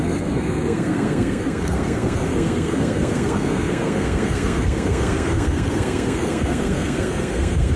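Surf washing onto the beach, a steady rush of waves, mixed with wind buffeting the microphone.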